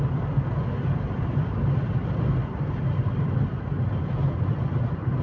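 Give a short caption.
Steady cabin noise of a car driving along a paved highway: a low drone of tyres on asphalt and engine that never breaks.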